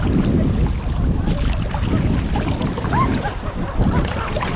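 Wind rushing over the microphone, with water sloshing and splashing around a sea kayak in soft surges about once a second.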